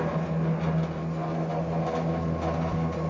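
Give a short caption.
Loud, steady machine noise: a low, unchanging drone with several overtones that holds its pitch throughout, with a few brief knocks heard over it.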